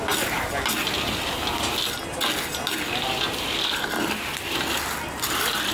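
Stirring and scraping in a cooking pan: a dense, gritty rustle broken by many short clicks and scrapes.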